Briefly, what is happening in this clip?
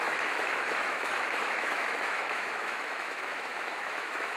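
Concert audience applauding.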